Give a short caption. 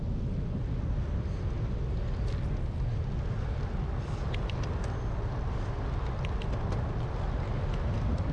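Wind buffeting a GoPro microphone on a moving bike ride, a steady low rumble, with scattered small clicks and rattles.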